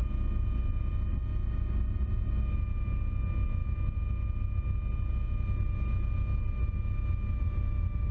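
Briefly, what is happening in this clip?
Mercury Verado outboard driving a bass boat, heard from right at the motor, with a deep rumble under the engine note.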